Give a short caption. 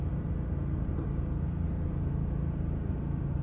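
Tour boat's engine running steadily, a low even drone.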